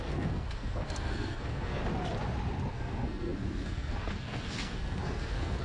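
Strong wind buffeting the microphone, with sea water washing and slapping against the boat's hull in rough conditions. There are a few faint clicks and knocks.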